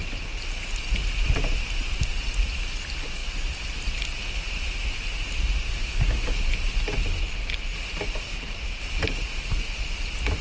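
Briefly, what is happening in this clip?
Kayak paddling on calm lake water: scattered soft splashes and drips from the paddle blades, with small knocks against the hull, over a low steady rumble.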